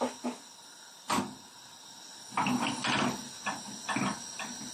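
Knocks and bumps of hand work with dough on a wooden board: two light knocks at the start, one sharp knock, the loudest, just over a second in, then a run of knocks and rustles as a sheet of flatbread dough is laid into a frying pan on the stove and pressed flat.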